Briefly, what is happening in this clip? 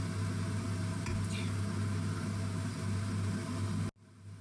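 Minced pork sizzling in a stainless steel frying pan as a spatula stirs it, over a steady low hum.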